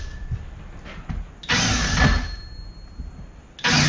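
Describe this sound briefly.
Cordless drill boring a hole through a plywood wall panel.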